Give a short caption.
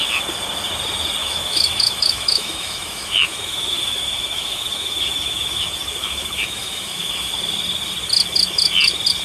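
Night insect chorus of crickets: a steady high trill.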